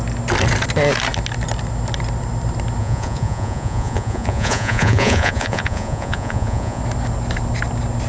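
Metal lock pick working in the small pin-tumbler cylinder of a window sash lock: light metallic ticks and scrapes throughout, with a louder rattle about half a second in and again about four and a half seconds in. A steady low hum runs underneath.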